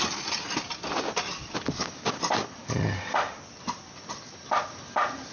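Scattered light clicks and knocks from handling parts and moving about under a car, about eight over the span, with a short grunt a little past halfway.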